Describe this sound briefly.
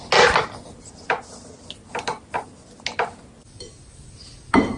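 A spatula stirring a thin mix of water and clear shampoo in a glass bowl: irregular sloshes, drips and squishes with quiet gaps between.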